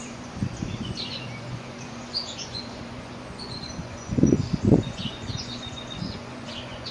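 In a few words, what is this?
songbirds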